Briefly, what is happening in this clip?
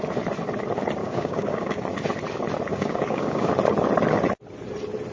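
Pork curry cooking in a pot.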